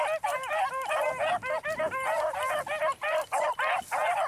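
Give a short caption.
A pack of beagles baying together without a break, several dogs giving tongue at once as they run a rabbit's scent trail.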